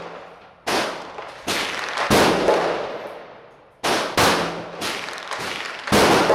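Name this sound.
rifle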